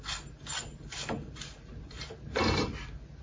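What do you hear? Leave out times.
Cast-on comb and weights being hung on the first knitted row of a double-bed knitting machine: irregular clicks, clinks and knocks.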